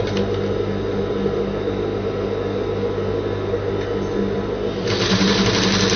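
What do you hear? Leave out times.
Industrial sewing machine stitching bias binding along a fabric edge, running in spells.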